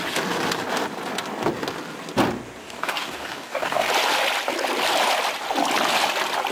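Canoe paddling: water swishing and splashing from paddle strokes, swelling and fading twice, with a single sharp knock about two seconds in.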